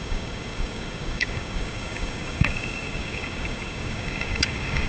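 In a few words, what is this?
fishing reel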